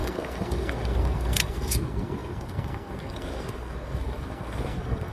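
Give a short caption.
Renascence Bulldogge puppies chewing and crunching on raw fish.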